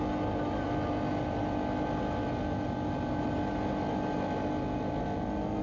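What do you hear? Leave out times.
ATV engine running under way on a dirt trail. Its note rises and falls with the throttle.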